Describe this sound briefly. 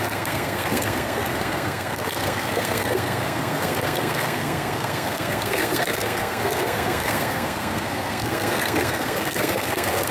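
Flowing river water rushing steadily, with small irregular splashes around a person wading waist-deep and hauling in a cast net.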